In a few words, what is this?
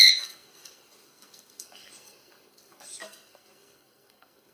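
parrot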